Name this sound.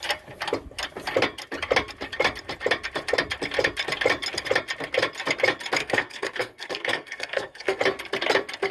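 crane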